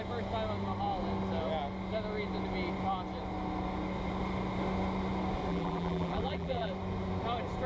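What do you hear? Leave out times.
Campagna T-Rex's BMW K1600 inline-six motorcycle engine running while the three-wheeler is driven. Its pitch swells up and eases down as the throttle changes.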